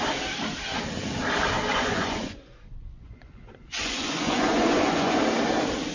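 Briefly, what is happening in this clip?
Harbor Freight air spray gun spraying primer in three passes, a steady hiss of air and paint that stops between trigger pulls.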